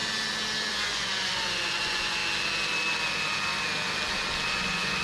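Small electric rotary tool running steadily with a felt polishing wheel held against a wristwatch to polish it. Its whine drops in pitch about a second in and holds at the lower pitch.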